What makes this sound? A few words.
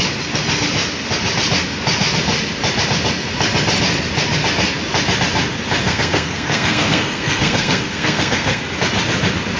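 freight train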